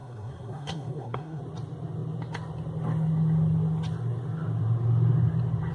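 Light clicks and taps of a small knife against the rim of a plastic lid as it is run round the edge of a steamed rice papad. A low hum underneath swells twice.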